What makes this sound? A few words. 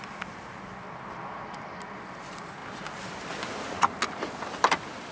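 car door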